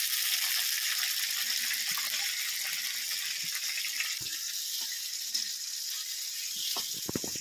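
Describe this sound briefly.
Sliced onions sizzling in hot oil in a kadhai.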